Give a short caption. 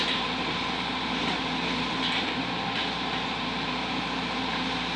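Hitachi crawler excavator's diesel engine running steadily under load while its bucket digs out a roadside ditch.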